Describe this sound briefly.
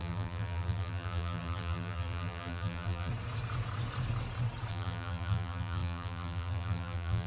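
Box Chevy's V8, fitted with headers and a freshly installed exhaust, idling steadily with a low, even exhaust note.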